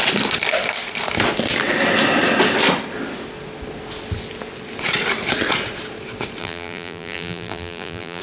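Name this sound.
booster pack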